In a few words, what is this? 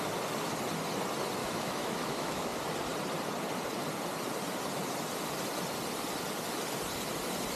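waterfall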